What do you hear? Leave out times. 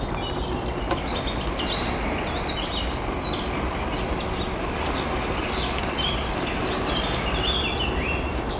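Woodland ambience: scattered short bird calls over a steady background hiss.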